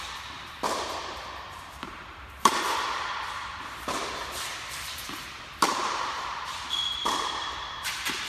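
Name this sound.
tennis ball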